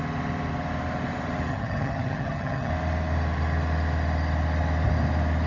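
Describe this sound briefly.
Bobcat S205 skid steer loader's diesel engine running as the machine drives and turns, a steady low hum that swells in loudness at times as it works. There are a few brief knocks.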